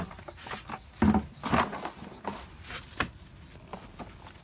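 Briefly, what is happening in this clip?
Dry bread crusts being stirred and crushed by hand in a plastic basin, mixed into fishing bait: irregular crunching and rustling.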